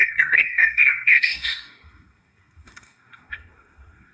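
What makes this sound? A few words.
bulbul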